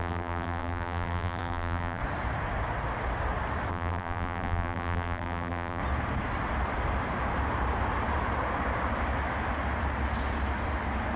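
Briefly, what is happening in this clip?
Shallow stream running steadily over stones, with small birds chirping now and then high above the water sound.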